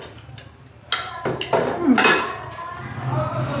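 Forks and cutlery clinking against plates as people eat at a table, with a few sharp clinks starting about a second in.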